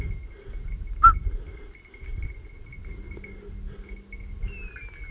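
Walking through dry scrub, with rustling and handling noise, faint thin bell-like tinkling, and one short sharp squeak about a second in.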